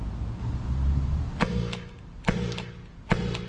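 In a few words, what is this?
air gun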